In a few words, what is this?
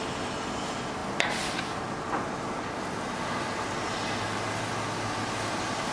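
ladle and wok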